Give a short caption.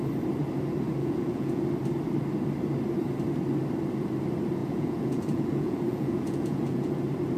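Airliner cabin noise in flight: a steady, even low rush of engine and airflow noise heard from inside the cabin, with a faint steady hum.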